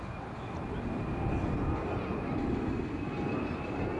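A-10 Thunderbolt II in flight, its two General Electric TF34 turbofan engines giving a steady jet rumble with a high fan whine over it. The whine rises slowly in pitch.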